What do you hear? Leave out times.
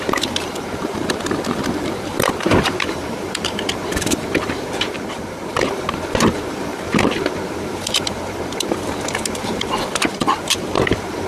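Small metal connector parts and the antenna body being handled on a desktop: scattered light clicks, taps and small scrapes, coming in clusters with quieter stretches between.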